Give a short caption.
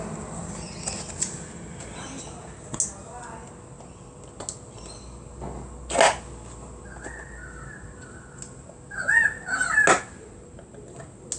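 A plastic slime tub being struggled open: a few sharp clicks and snaps of the stiff plastic lid, two of them much louder, with quiet handling rustle between.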